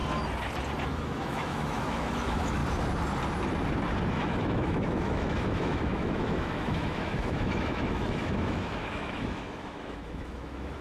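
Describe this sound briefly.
Big bulldozer's diesel engine working under load as it pushes stone.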